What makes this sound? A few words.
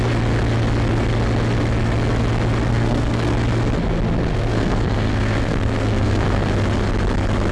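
kart engine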